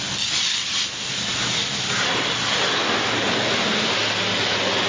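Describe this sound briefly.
Garden hose spray nozzle spraying a steady fan of water against a car's side panels, rinsing off soap suds.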